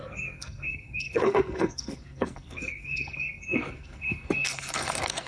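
Sharp plastic knocks and handling noise as a toy bottle rocket is pressed onto its plastic launch pad, while a bird chirps repeatedly with short calls at one pitch. Near the end, shoes scuff on concrete and a paper rustles.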